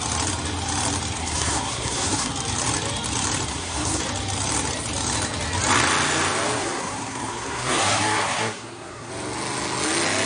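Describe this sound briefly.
Monster truck engine running loud and revving.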